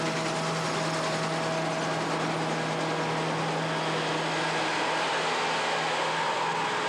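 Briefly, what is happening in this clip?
Engines of a self-propelled forage harvester and a tractor pulling a silage trailer, running steadily: a continuous machine drone with a steady hum under a lot of hiss.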